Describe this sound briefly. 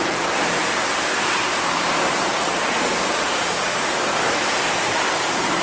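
Steady, loud rushing noise of equipment running in a subway tunnel pump room.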